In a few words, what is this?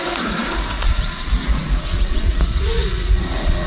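model aircraft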